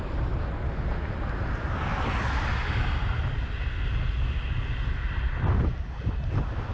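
Wind buffeting the microphone of a camera on a moving bicycle, a steady low rumble. A rushing hiss swells about one and a half seconds in and fades a few seconds later.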